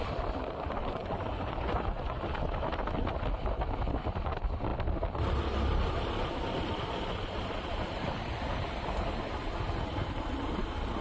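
Isuzu D-Max V-Cross pickup driving, its engine running steadily under a continuous rumble of road and wind noise.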